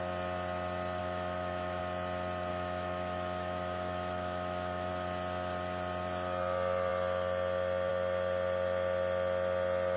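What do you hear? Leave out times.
Hyper Tough 3-gallon oil-free air compressor's electric pump running steadily while a car tire is inflated, its hum swelling slightly a few times.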